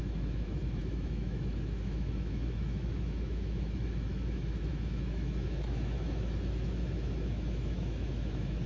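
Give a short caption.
Cabin noise of an Embraer 190 airliner on final approach, heard from a window seat beside the wing and engine: a steady rush of airflow and the drone of its turbofan engines.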